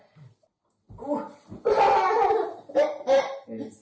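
A young child's loud, excited vocalizing in several bursts without words, starting about a second in after a short pause.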